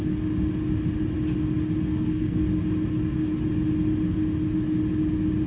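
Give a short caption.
Cabin noise of an Airbus A330-300 taxiing, heard from a seat over the wing: a steady engine rumble with one constant low hum running through it.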